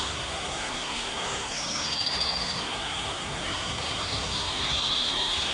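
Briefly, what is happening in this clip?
Birds calling over a steady hiss of rain.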